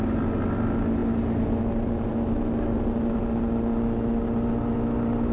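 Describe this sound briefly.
Motorcycle engine running at a steady cruise with heavy wind rumble on the camera microphone.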